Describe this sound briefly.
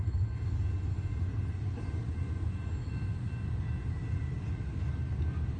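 Double-stack intermodal freight train's well cars rolling past: a steady, loud low rumble of wheels on rail, with faint high-pitched tones coming and going.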